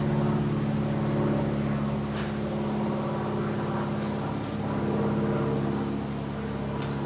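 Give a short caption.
Insects singing in a steady high trill.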